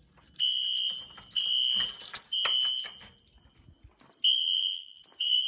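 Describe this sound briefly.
Wheelock fire alarm horns sounding a high-pitched three-beep temporal evacuation pattern.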